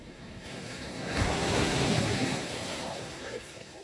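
A rushing noise, spread across low and high pitches, that builds to a peak about one and a half seconds in and then dies away.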